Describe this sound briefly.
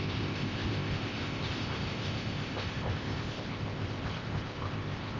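Freight train of tank wagons rolling past, with a steady rumble of wheels on the rails.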